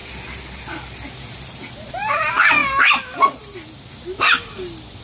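Small dog yipping and barking in a quick run of high calls about halfway through, then one more sharp yip, as it scuffles with a cat.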